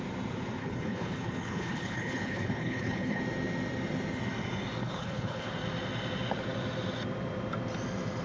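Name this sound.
microwave digester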